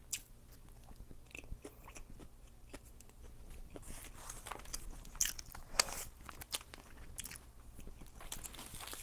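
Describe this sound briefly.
Close-miked chewing and biting of a chicken wrap's filling of grilled chicken and lettuce: wet mouth sounds with crunchy bites.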